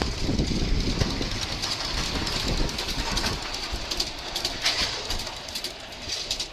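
Ride-on miniature park train running along its track, with the wheels clicking irregularly over the rail joints above a steady running noise.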